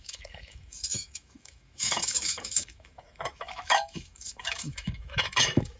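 Cutlery and dishes clinking: a run of sharp clinks and knocks of metal on plates, a short louder rattle about two seconds in, and several ringing clinks near the end.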